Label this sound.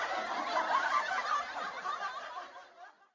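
laughter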